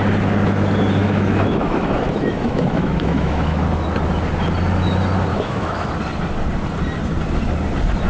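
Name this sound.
bulldozer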